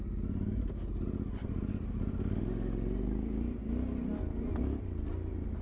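Yamaha Ténéré 700's parallel-twin engine running under load on a rough dirt track, its revs rising and falling with the throttle.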